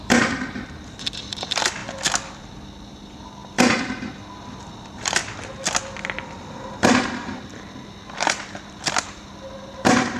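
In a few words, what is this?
airsoft shotgun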